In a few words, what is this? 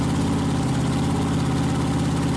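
drag car engine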